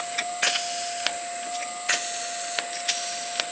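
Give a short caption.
TIG welder tacking a steel mount plate to a motorcycle rear fender.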